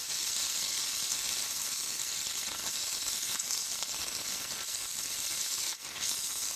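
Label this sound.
plasma cutter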